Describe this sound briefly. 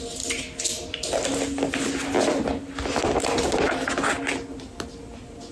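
Pages of a glossy magazine being turned and handled.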